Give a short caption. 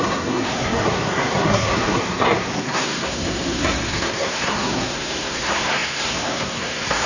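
Automated film roll wrapping machine running: a steady mechanical hum and hiss with scattered clicks and knocks.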